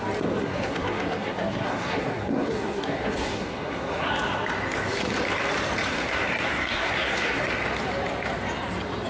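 Four sharp thumps of a wushu performer's feet stamping and hands slapping during a traditional martial arts form, over a steady murmur of crowd chatter that echoes around a large hall.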